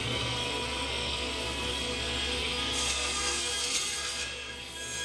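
SawStop table saw running steadily with its blade spinning. About three seconds in, the blade cuts through a board pushed on a cross-cut sled, adding a brighter hiss for about a second before the saw runs on without load.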